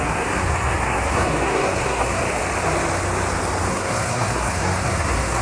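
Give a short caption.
Many vertical jets of a plaza fountain splashing steadily into a shallow pool, making a constant rushing of falling water.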